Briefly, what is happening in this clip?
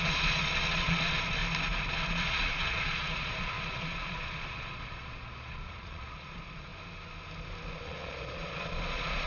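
Motorcycle engine running at road speed, with wind rushing over the action-camera microphone.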